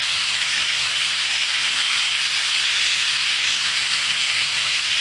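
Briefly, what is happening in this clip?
A long HO scale freight train rolling at speed around a spiral track: the steady hissing rush of many small wheels on metal rails, unbroken throughout.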